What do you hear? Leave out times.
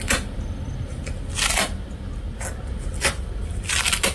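A cat's rough tongue licking at a diaper: faint, irregular scratchy rasps, a handful of separate strokes, a sound likened to nails on a chalkboard.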